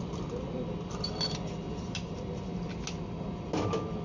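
Metal parts of a pneumatic jet chisel (needle scaler) clinking and clicking as the tool is handled and reassembled: a few light clicks, then a louder clack near the end.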